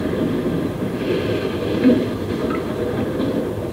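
A quiet stretch: faint steady background hiss, with a soft short sound about two seconds in.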